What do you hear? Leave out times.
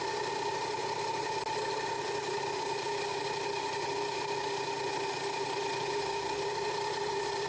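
Scooter engine running with the variator cover removed.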